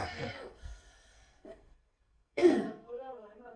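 Brief, unclear speech from an elderly woman: two short bursts of her voice with a quiet pause between them, about halfway through.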